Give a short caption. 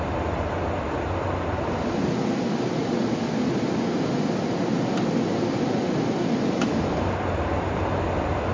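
Steady in-flight jet aircraft noise: a rush of engines and airflow over a low rumble.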